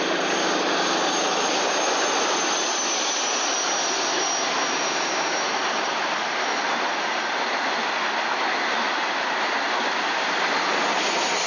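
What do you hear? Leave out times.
InterCity 125 diesel high-speed train running past at speed.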